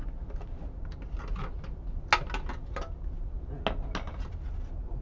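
Hammer tapping a sheet of tin-can steel flat on a wooden anvil: irregular metallic taps and clinks, the loudest about two seconds in.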